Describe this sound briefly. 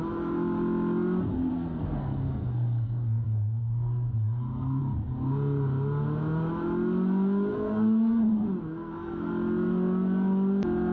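BMW E36 coupe drift car's engine heard from inside the cabin, its revs rising and falling over and over through a drift run.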